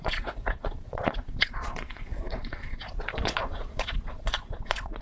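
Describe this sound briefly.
Close-miked biting and chewing of a crunchy-topped cream puff: a quick, irregular run of crisp crunches and crackles from the crusty shell as it is bitten and chewed.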